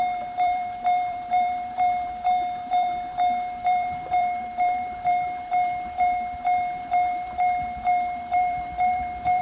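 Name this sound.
level crossing alarm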